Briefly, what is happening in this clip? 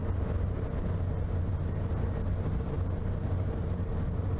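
Steady rumble of a Sapsan (Siemens Velaro RUS) high-speed train running at speed, heard in the driver's cab.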